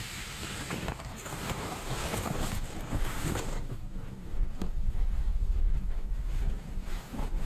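Strong wind gusting, with a haze of rushing noise in the first half, then buffeting the microphone with a deep rumble from about halfway through.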